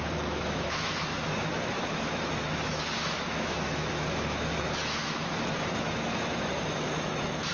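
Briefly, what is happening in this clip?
Loud, steady factory machinery noise with a low hum.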